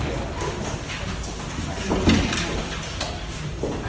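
Classroom room noise: scattered knocks and shuffling of desks and feet, with a louder bump a little past halfway, under faint low voices.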